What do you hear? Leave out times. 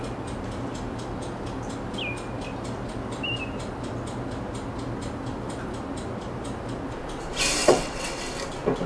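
Kitchenware clatter from a metal sieve, steel pot and ceramic jug being handled.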